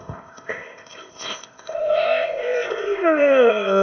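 A long wailing call about two seconds in, gliding steadily down in pitch over about two seconds, with a few faint clicks before it.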